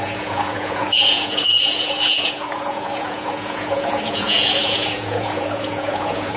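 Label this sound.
squirting liquid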